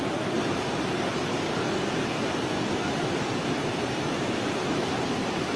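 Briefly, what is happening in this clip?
Steady, even rushing of a muddy flash-flood torrent pouring over rocks.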